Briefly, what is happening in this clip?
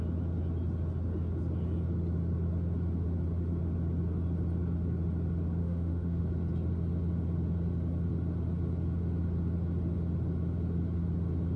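Steady, loud low drone of a Dash 8-400's turboprop engines and propellers, heard inside the passenger cabin.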